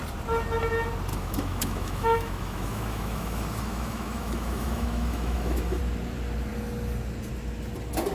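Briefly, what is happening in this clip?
Handheld battery strapping tool working a plastic strap around a wrapped cable reel: a whine falling in pitch.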